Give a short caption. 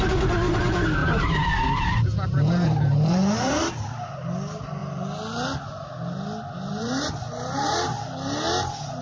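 Drift car engine revving hard, the revs sweeping up and falling back again and again, with tyres skidding and squealing.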